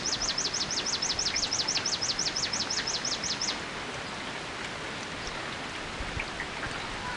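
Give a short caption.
Light rain as a thunderstorm approaches: a faint, even hiss with scattered drop ticks.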